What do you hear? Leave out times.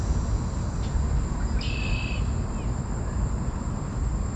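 Outdoor natural ambience: a steady high insect drone over a low rumble.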